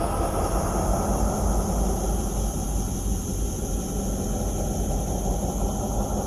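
Wind rushing over a bike-mounted action camera's microphone at about 30 mph: a loud, steady, rumbling rush.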